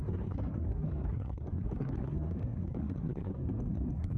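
Strong gale wind buffeting the microphone in a steady low rumble, over storm waves breaking against a stone sea wall at high tide.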